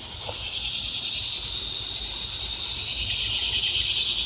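Steady, high-pitched insect chorus with a fine pulsing texture, growing a little louder near the end, over a faint low rumble.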